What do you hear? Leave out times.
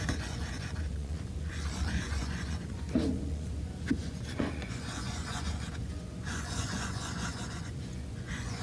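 Pointed wooden stick scratching spiral lines through a layer of oil pastel on paper: faint, repeated short scratching strokes.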